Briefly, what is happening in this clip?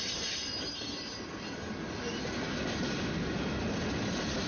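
Freight train rolling past, its wheels making a steady rumble on the rails.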